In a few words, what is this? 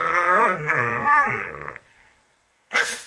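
dog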